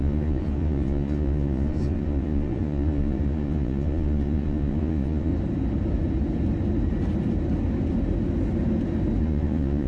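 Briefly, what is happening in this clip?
Steady cabin noise inside an Airbus A320-271N airliner on its descent to land, heard from a window seat beside the wing: a deep, even rush of airflow and the hum of its Pratt & Whitney PW1100G geared turbofan engines at approach power, with a faint steady whine above it.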